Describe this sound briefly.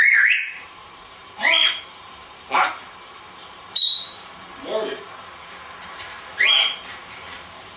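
Timneh African grey parrot chattering in about seven short separate calls.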